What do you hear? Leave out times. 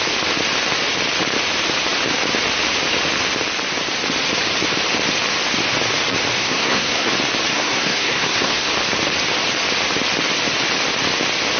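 Rain falling steadily onto standing water and the leaves of a shrub: a dense, even hiss of countless drops splashing.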